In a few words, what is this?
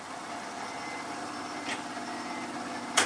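crossing bell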